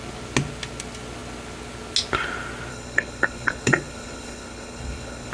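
Small flush cutters snipping the tinned ends of servo-lead wires: sharp clicks, one about half a second in, the loudest about two seconds in, then a quick run of five about a second later.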